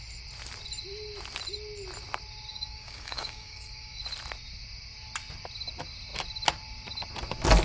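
Night ambience of crickets and insects chirring steadily, with a few faint clicks and two short low hoots about a second apart. Near the end a sudden loud clank and rumbling scrape as the locking bar on a steel shipping container door is pulled.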